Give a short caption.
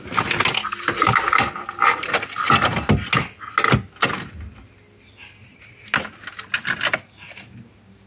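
Small clicks and rattles of plastic wiring-harness connectors and cables being handled and plugged in behind a car's radio.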